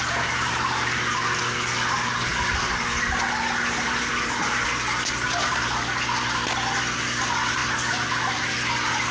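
Water sheeting down the mirror face of a wall fountain and splashing into its pebble-filled basin, a steady trickling splash, with a steady low hum underneath. Two sharp ticks come about a second and a half apart just past the middle.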